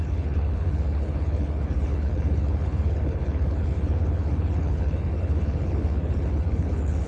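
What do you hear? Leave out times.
MBTA F40PH-3C diesel locomotive 1057 and its commuter coaches passing slowly.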